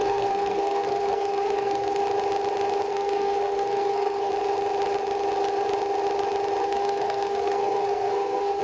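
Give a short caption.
A small metal-turning lathe running at a steady speed, its motor and gearing giving an even, unchanging whine.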